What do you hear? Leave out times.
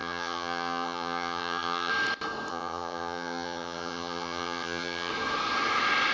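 Boeing 737 MAX 8 with CFM LEAP-1B turbofans at taxi power as the airliner turns on the runway, giving a steady jet whine over engine rush.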